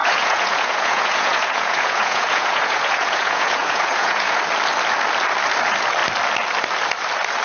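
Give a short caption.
Hall full of delegates applauding.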